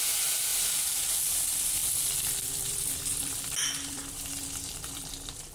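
Hot-oil tempering of mustard seeds, cumin seeds, dried red chilies and curry leaves poured into boiling sambar, setting off a sudden loud sizzle that slowly fades over several seconds. A short tap about three and a half seconds in.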